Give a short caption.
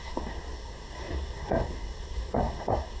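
Knocks and clunks of a Honda B-series aluminium cylinder head being handled and set down onto a head stand: a few light knocks.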